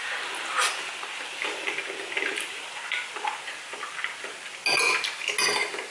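Metal fork and knife clinking and scraping against a ceramic bowl-plate, with a cluster of sharp clinks about four and a half seconds in and another near the end. Soft chewing sounds in between.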